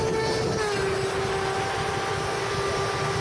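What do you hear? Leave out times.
Twin-engine jet fighter flying overhead.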